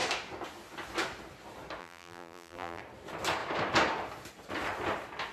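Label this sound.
wallpaper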